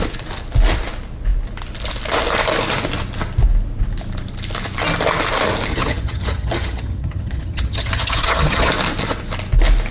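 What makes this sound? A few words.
foil wrapper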